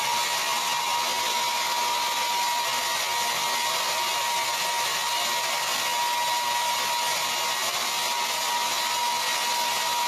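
Handheld electric hair dryer running steadily: a constant airy rush with a thin, steady whine.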